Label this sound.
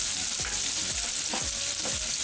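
frying vegetables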